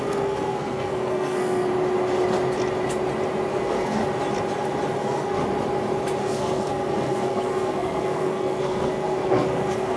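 DQ-class diesel locomotive running under power while hauling a loaded ore train, with a steady droning whine that drops a little in pitch at the start and then holds level, over the even rumble of the train rolling on the track.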